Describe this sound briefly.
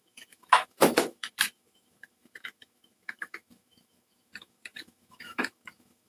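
Plastic bumper parts being handled: knocks, clicks and crinkling as the black plastic grille frame is lifted and shifted on plastic sheeting.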